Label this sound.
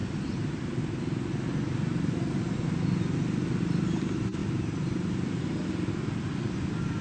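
road traffic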